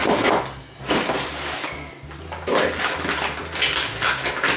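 Christmas wrapping paper crinkling and a paper gift bag rustling as wrapped gifts are handled and folded, in uneven bursts of rustle.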